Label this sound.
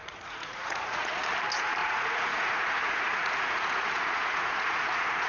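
applause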